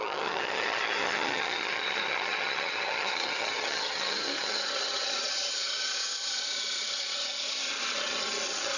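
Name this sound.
chop saw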